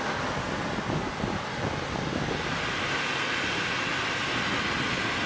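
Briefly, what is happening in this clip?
Aircraft ground power unit running steadily on the flight line: a dense, even rushing hum with a faint high whine over it.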